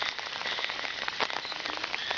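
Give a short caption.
Steady rain pattering.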